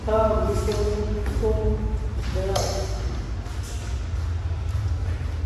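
A person's voice in long, held tones, in three stretches during the first half, over a steady low hum.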